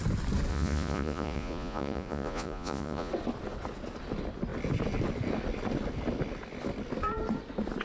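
Mountain bike rolling over rough ground: tyres crunching and the bike rattling and knocking irregularly, with a brief high squeak near the end.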